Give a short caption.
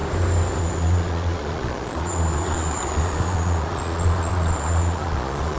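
Outdoor riverside ambience: a low steady rumble under a faint hiss, with thin high-pitched chirping running throughout.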